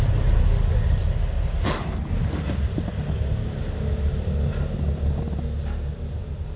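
Wind rumbling on the microphone of a camera riding on a motor scooter, with the scooter's engine running underneath. A single sharp click comes about one and a half seconds in, and the noise eases off over the second half as the scooter slows.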